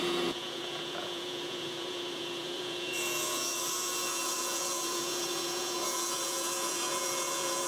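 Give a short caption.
Table saw running with a steady hum, cutting through old abemaki (Chinese cork oak) school-desk tops in two long passes.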